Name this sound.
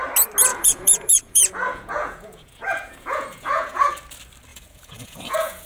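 dog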